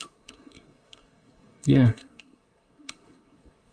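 Light clicks of a mostly metal toy starship model being handled and settled on its clear plastic display stand: a few scattered clicks in the first second and one more about three seconds in.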